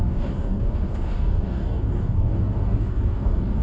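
Steady low rumble of road and tyre noise inside a moving Volvo car's cabin.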